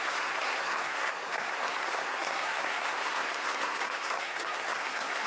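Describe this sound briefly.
Large audience applauding, a dense, steady clapping of many hands.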